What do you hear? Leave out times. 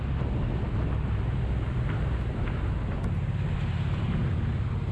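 Motorcycle engine running while riding in city traffic, heard close from a camera mounted on the bike.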